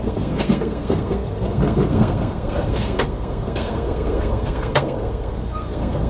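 Ride noise inside a moving passenger train: a steady rumble with about half a dozen sharp clicks and knocks at uneven intervals.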